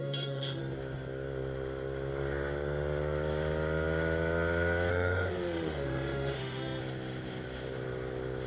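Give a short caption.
Yamaha R15's single-cylinder engine through an aftermarket Akrapovic exhaust, on the move.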